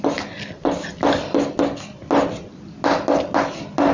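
Pen writing: a run of about a dozen short, quick strokes as a line of working is written out.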